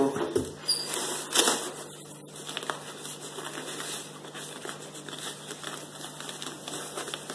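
Rustling and handling noise from the fabric and Velcro straps of a play yard being fastened underneath, with one brief louder rustle just under one and a half seconds in. A low, steady hum runs underneath.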